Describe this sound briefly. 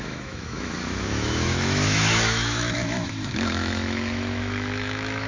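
Royal Enfield 650 parallel-twin motorcycles accelerating along the road, the engine note rising in pitch again and again as the bikes pull through the gears. There are several separate runs, with abrupt breaks between them.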